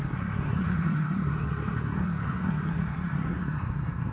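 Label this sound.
motorcycle engine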